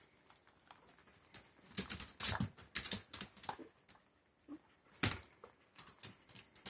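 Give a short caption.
Irregular clicks and taps of a small dog's claws on a tile floor and its teeth on a small rubber ball toy.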